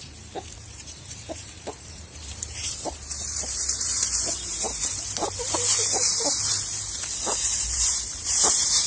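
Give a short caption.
Domestic hens clucking in short, separate notes as they gather and peck at bread on the ground.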